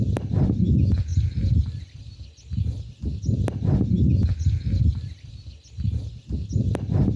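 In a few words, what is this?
footsteps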